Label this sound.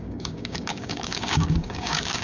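card pack wrapper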